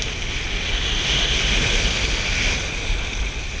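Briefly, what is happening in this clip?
Wind buffeting the microphone with water rushing and splashing under a kiteboard riding over choppy water, a steady low rumble and hiss.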